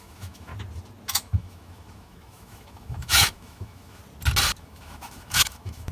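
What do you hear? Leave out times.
Cordless drill/driver run in short bursts, backing out the small screws that hold the pop top tent's lower track, with clicks and rattles between the bursts.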